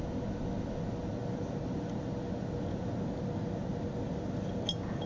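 Steady low machine drone with a constant hum. Near the end come a few light metallic clinks as the clutch's pressure plate and parts are handled.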